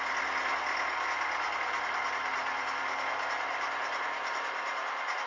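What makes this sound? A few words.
milling machine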